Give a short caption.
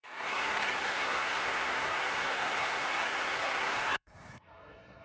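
A fire engine's motor running amid a crowd's voices, as outdoor street noise.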